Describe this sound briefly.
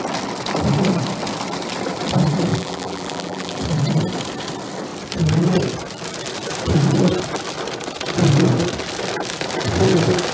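Heavy hail pelting a car's roof and glass, a dense patter of small hits. Over it the windshield wipers sweep.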